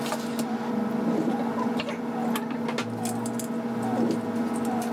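Scattered small clicks and taps of the plastic case of an infrared thermometer as it is turned and worked by hand, with a cluster of clicks about two to three seconds in, over a steady background hum.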